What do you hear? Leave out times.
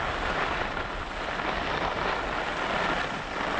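Wind buffeting the microphone while skis slide over packed, groomed snow in a steady downhill run.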